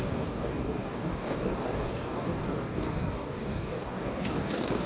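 Steady wash of sea surf and wind on the shore rocks, with wind buffeting the microphone. A few light clicks near the end.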